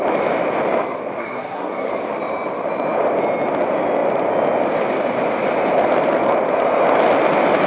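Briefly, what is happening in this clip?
Airflow rushing over the microphone in paraglider flight, dipping briefly a few times. Over it, a variometer's short repeating beeps come in runs that step up in pitch, the vario's signal of climbing in lift.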